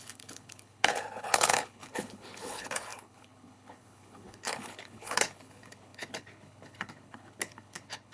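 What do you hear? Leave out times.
A kitten rummaging among cables, bubble wrap and a plastic bottle: scattered small clicks, knocks and crinkling rustles.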